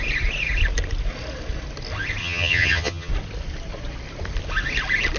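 Spinning reel whirring in short, wavering bursts about every two and a half seconds, with a steady low rumble of wind and handling underneath. The reel is under heavy load from a large snook pulling against 10 lb line.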